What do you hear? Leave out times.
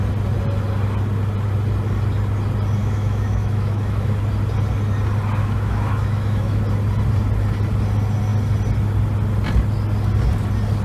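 Classic car driving at a steady speed, heard from inside the cabin: a steady low engine drone with road noise.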